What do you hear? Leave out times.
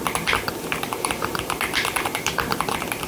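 Touch-typing on a Keychron Q6 HE keyboard with magnetic Hall-effect linear switches.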